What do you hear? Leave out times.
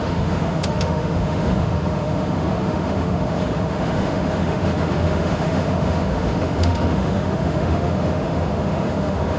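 Iveco Crossway bus's diesel engine idling steadily while standing at a stop, a low rumble with a steady whine over it, and a few short clicks.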